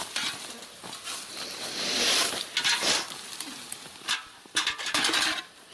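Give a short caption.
Shovel digging into soil while earth is scooped into metal buckets: scattered scrapes and knocks.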